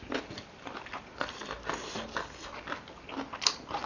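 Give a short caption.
Eating sounds close to the microphone: many short, sharp crunching bites and chewing as a meal of rice, fried chicken and raw salad vegetables is eaten.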